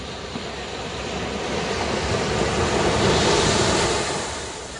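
A rush of noise that builds for about three seconds and then dies away.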